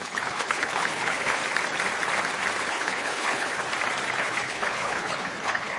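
Theatre audience applauding: dense, steady clapping from many hands that eases slightly near the end.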